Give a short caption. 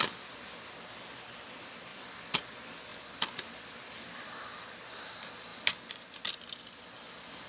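Plastic VCD case being handled and opened and the disc taken out: a string of sharp clicks and taps, some in quick pairs, over a steady hiss.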